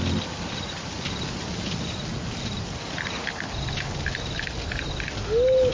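Night ambience: a steady hiss with short, repeated insect chirps and a quick run of sharp clicks in the middle. Near the end an owl hoots twice, and these hoots are the loudest sounds.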